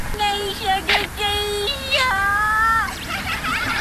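A high voice from the anime playing quietly in the background sings a short run of held notes that step up and down in pitch, ending on a higher held note about three seconds in.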